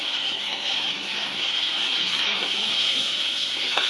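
BMW E36 engine idling steadily just after its first start on a newly installed cut-ring head gasket; the idle holds even and smooth.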